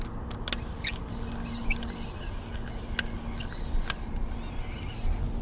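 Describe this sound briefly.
Daiwa BG spinning reel being cranked.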